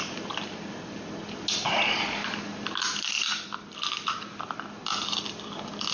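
Close-miked eating sounds: king crab leg meat being pulled from the shell and chewed, with irregular wet smacks and clicks of the mouth.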